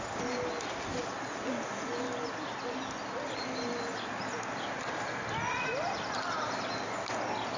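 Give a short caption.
Birds calling.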